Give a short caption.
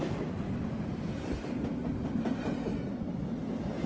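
CSX intermodal freight train's well cars and trailer flatcars rolling past close by: a steady, loud rumble of steel wheels on rail, with repeated clicks as the wheels cross rail joints.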